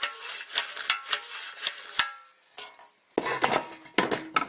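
Rapid, irregular metallic clicking and clattering from a lawnmower's recoil pull starter as the cord is pulled and the starter pawls catch the flywheel cup. It stops about two seconds in, and after a short lull there is a burst of louder knocks and rattles.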